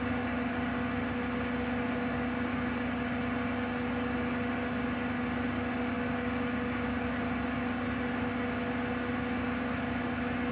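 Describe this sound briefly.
Bosch WAQ28470GB front-loading washing machine spinning its empty drum at full speed, 1400 rpm: steady, even running with one constant whine over the rush of the drum.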